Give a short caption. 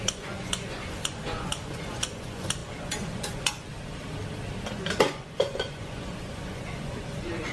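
Kopchang (beef small intestine) sizzling and frying on a tabletop grill, a steady crackling hiss broken by frequent sharp clicks.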